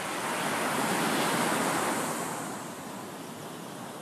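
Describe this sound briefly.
Small waves breaking and washing up a sandy beach.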